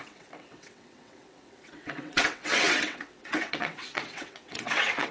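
Sliding-blade paper trimmer cutting watercolor paper, then the cut strip and sheet being slid and handled across the trimmer base. The first seconds hold only small clicks; a long noisy swipe comes about two and a half seconds in, followed by several shorter scrapes and rustles.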